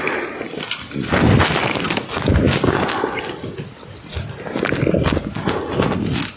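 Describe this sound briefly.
Thin steel wire being handled and cut with pliers: faint rustling and scraping of wire, with a few sharp clicks.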